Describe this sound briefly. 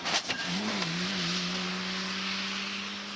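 Rally cars accelerating hard one after another, each engine revving up and dropping back with every gear change, the sound swelling and fading as one car goes and the next arrives.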